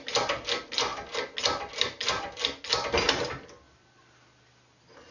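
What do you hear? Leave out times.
Homemade hydraulic press being worked by hand: repeated metallic clicks and squeaks from its pump lever.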